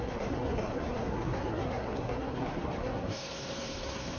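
Diesel trains running at a platform: a Class 171 Turbostar diesel multiple unit drawing in beside an idling Class 25 diesel locomotive. About three seconds in, a loud hiss starts suddenly and takes over as the lower engine noise drops away.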